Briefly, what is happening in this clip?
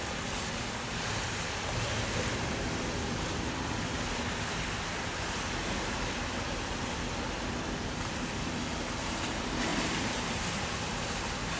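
Wind buffeting the microphone over choppy estuary water lapping against the shore, a steady rushing noise. Underneath runs a faint, steady low drone.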